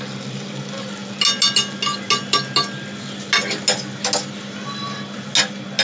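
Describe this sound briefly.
Steel spoon stirring cabbage in a metal kadhai, scraping and clinking against the pan with scattered sharp clinks.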